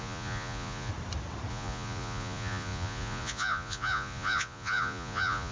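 A bird calling five times in a quick series, each call rising and then falling in pitch, starting about halfway through. A few sharp clicks come during and after the calls.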